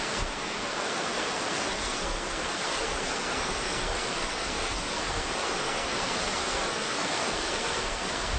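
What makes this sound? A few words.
river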